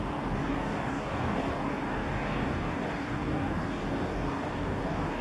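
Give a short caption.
Steady low rumble and hum of a large bulk carrier's engines and machinery as it moves slowly into port at close range.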